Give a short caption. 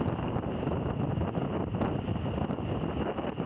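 Sea waves breaking and washing up a pebble beach, with wind buffeting the microphone.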